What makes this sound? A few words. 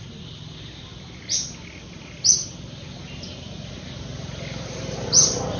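bird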